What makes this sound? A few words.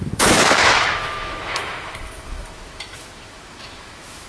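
rifle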